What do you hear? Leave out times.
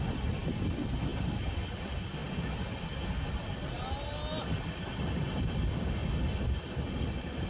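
Passenger train's steel wheels running on the rails, heard from inside the coach: a steady rumble with high-pitched wheel squeal, the sound of flanges grinding on the curves of a steep ghat descent.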